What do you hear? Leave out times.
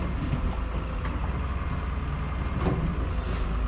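Caterpillar tracked hydraulic excavator's diesel engine running steadily under digging load.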